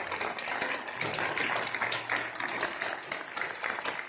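Congregation applauding, a dense spatter of many hand claps. A low held tone comes in underneath about a second in.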